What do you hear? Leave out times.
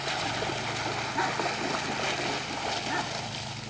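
Several dogs splashing through shallow pond water.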